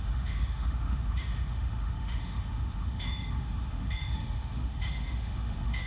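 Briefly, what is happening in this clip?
Burlington Northern 5383 diesel locomotive sounding its multi-chime air horn in three blasts.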